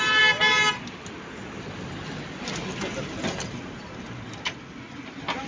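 A vehicle horn toots once for about a second and is the loudest sound. Then come a few sharp metallic clinks of a steel tie-down chain and chain binder being handled, over a steady background noise.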